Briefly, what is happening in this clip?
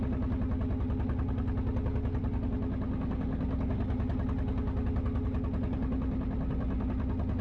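A small wooden fishing boat's engine running steadily, an even low hum that does not change.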